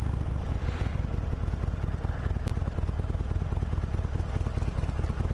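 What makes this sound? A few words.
motorcycle engine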